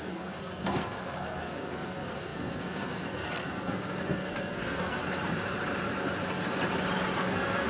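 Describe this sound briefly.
Three coupled EF63 electric locomotives rolling slowly past with a steady electric hum that grows louder as they come close.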